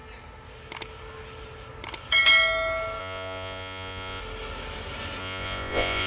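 CRRC diesel-electric locomotive rolling slowly past at close range, its engine and wheels a low rumble that grows louder toward the end. About two seconds in, a single bell-like metallic ring sounds and dies away within about a second.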